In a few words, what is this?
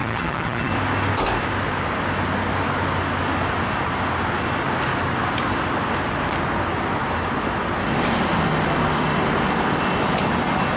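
traffic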